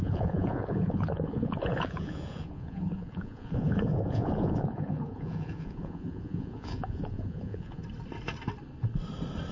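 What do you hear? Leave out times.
Scuba diver breathing through a regulator, heard underwater.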